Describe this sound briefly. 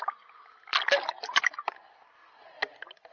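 Water splashing and sloshing in irregular strokes, with gurgling, from a person swimming.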